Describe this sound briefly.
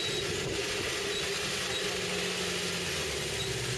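Toyota Land Cruiser 70-series engine running at low revs as the 4x4 crawls along a side slope, its note rising and falling and growing louder as it comes closer.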